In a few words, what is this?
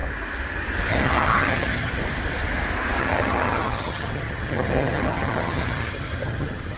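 wind noise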